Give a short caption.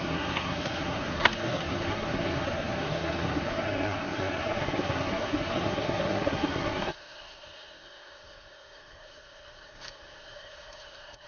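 John Deere 1025R compact tractor's three-cylinder diesel running steadily at working speed, driving a PTO-powered offset flail mower through tall grass.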